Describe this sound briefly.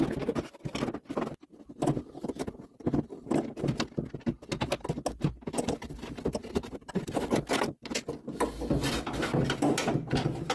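Hands fitting a door lock actuator into a BMW E46 door shell: a busy run of plastic and metal clicks and knocks, with the wiring harness rustling between them.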